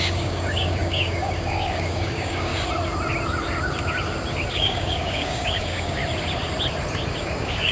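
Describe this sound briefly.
Rural outdoor ambience: birds chirping here and there over a steady high-pitched insect drone.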